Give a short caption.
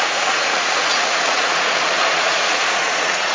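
Hydraulic crawler excavator travelling over gravelly sand: its diesel engine running under a rattling clatter of the steel track links.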